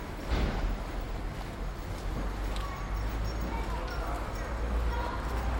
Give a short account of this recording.
"It’s five o’clock with bells on Tuesday in the time of COVID19" Soundwalk, Chapter XLV of Ascolto il tuo cuore, città. I listen to your heart, city, Tuesday April 14th 2020. San Salvario district Turin, walking to Corso Vittorio Emanuele II and back, thirty five days after emergency disposition due to the epidemic of COVID19. Start at 4:51 p.m. end at 5:18 p.m. duration of recording 27’02”, The entire path is associated with a synchronized GPS track recorded in the (kmz, kml, gpx) files downloadable here: